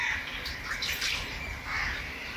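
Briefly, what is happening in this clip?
Hands kneading dough in a wide bowl: soft, irregular wet squishing and slapping, with a few light knocks.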